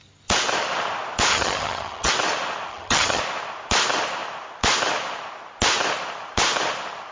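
Savage Model 1907 semi-automatic pocket pistol firing eight single shots, a little under one a second, each with a long echo dying away behind it. Near the end comes one short, sharp click.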